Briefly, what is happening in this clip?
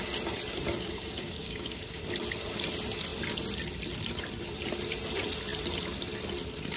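Kitchen tap running steadily into a stainless steel sink, the water splashing over winged beans and leafy greens as they are rinsed by hand.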